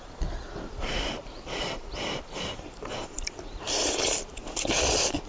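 A person eating hot ramen noodles close to a clip-on microphone: a few soft puffs of breath over the lifted noodles, then two loud slurps about three and a half and four and a half seconds in.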